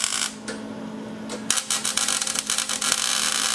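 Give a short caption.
Miller wire-feed (MIG) welder arc crackling in three runs.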